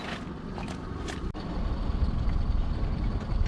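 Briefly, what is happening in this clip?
Small boat's engine idling on the water, a steady low rumble with a faint steady whine, under scattered clicks and knocks of crabs being pulled from a rope-meshed crab pot.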